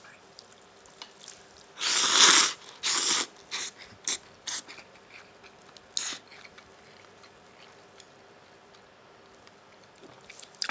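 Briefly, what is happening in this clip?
Ramen noodles slurped hard off chopsticks.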